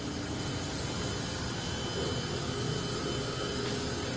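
Steady whooshing hum of air conditioning, with a few faint steady tones running under it.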